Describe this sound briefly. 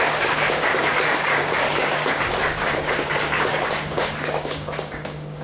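Audience applauding: many hands clapping.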